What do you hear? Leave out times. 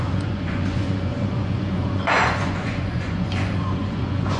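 Carousel wafer-baking machine turning: a steady mechanical hum with a few short high squeaks and scattered metallic clacks as its wafer irons go round.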